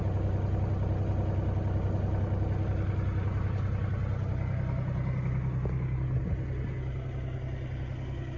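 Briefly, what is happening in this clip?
John Deere 5250 compact utility tractor's diesel engine idling steadily.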